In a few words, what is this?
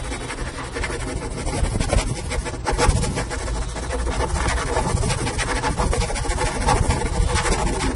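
marker pen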